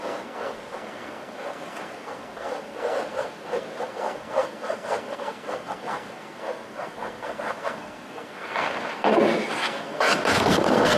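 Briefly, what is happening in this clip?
Paintbrush strokes on a stretched canvas: a fine brush making a quiet run of short strokes laying acrylic highlights.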